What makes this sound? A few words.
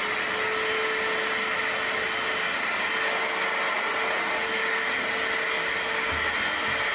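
carpet cleaner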